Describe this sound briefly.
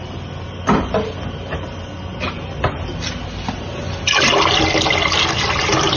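Two sharp knocks.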